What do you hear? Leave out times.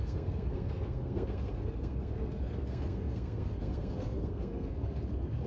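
Narrow-gauge train carriage running along the track, heard from aboard: a steady rumble with light clattering of the wheels on the rails.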